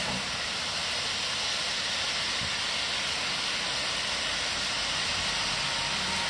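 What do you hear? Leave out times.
HO scale model trains running on track.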